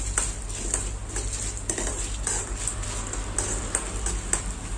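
Steel spoon scraping and clinking irregularly against an iron kadai while stirring chana dal, urad dal and dried red chillies roasting in a little oil.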